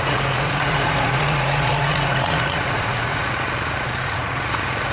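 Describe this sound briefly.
Diesel engines running: a skid steer idling close by while a small crawler dozer works and moves nearby.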